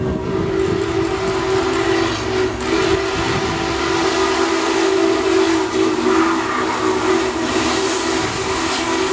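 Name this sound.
steam locomotive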